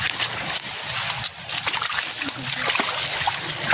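Water splashing and sloshing irregularly as a person wades through a shallow stream.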